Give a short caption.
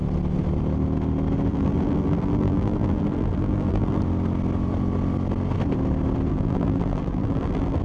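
Harley-Davidson V-twin motorcycle engine running steadily at highway cruising speed, with wind rushing past. The engine note shifts in pitch a few times as the throttle changes.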